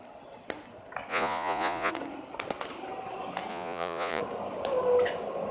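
Footsteps: about a dozen sharp, irregular knocks as someone walks across a station platform and steps aboard a stopped commuter train, over the steady hum of the waiting train.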